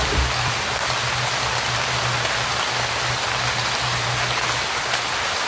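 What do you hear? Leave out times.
Steady, even hiss of rain falling.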